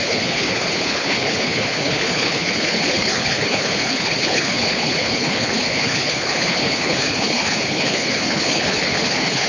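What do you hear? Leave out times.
Shallow mountain stream running over rocks and small cascades.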